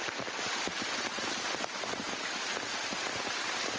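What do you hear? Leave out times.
Waterfall water pouring down a rock face and splashing close to the microphone: a dense, steady rush of falling water.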